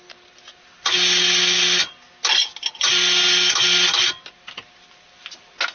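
A small electric motor, like a power tool's, runs in two bursts of about a second each, with a short blip between them, amid light clicks of parts being handled.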